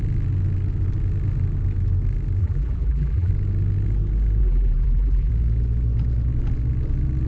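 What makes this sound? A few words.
car engine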